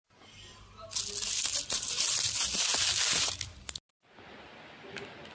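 Clear plastic bag crinkling and crackling as it is handled, with many sharp crackles. The sound cuts off abruptly just after the start and again about three and a half seconds in, leaving only faint noise.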